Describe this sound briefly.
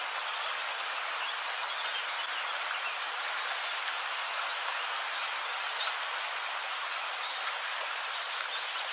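Birds chirping in a few short bouts over a steady hiss of water.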